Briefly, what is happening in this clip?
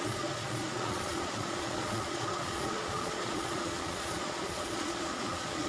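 Electric drum-type drain-cleaning machine running steadily, its motor turning a spiral spring cable fed down a blocked bathroom floor drain. It gives an even whirring hum with a steady whine.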